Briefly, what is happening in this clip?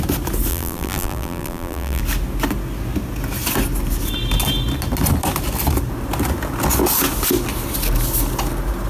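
Rigid cardboard gift box and its printed paper sleeve being handled: card and foam rubbing and sliding.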